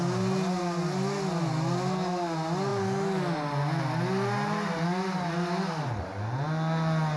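Two-stroke chainsaw running under load while bucking a felled pine trunk into rounds, its engine pitch wavering up and down as the chain cuts. About six seconds in it bogs down sharply, then picks back up.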